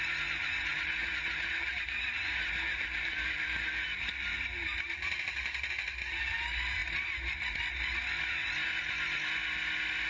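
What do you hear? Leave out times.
Off-road race buggy's engine running hard, heard on board, its pitch rising and falling over and over as the throttle opens and closes, over a constant rush of wind and rumble.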